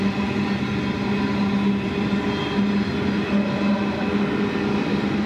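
Mid-train diesel-electric locomotive of a coal train working hard in notch eight up a long grade: a loud, steady engine drone over the rumble of the coal wagons rolling past.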